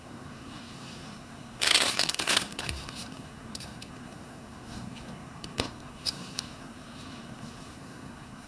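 Clear plastic packaging bag crinkling loudly as it is opened, for about a second starting a little over a second in. It is followed by a few short sharp clicks as the small plastic toy parts are handled.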